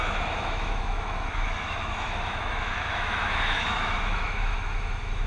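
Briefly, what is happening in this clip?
Motorcycle engine running while riding.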